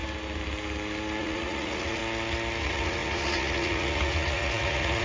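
Buran snowmobile's two-stroke engine running steadily, an even-pitched drone.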